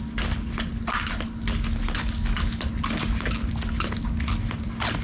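Quick, irregular clicks and taps of a small animal's paws and claws on a hard floor, with one sharper tap about a second in, over a steady low hum.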